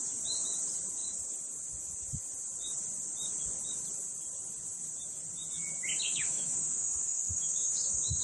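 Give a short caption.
A faint, steady high-pitched drone of summer cicadas.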